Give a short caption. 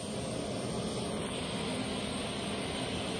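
Steady loud whine and rumble of a military transport aircraft's gas turbine running on the ground, with a high whine held throughout.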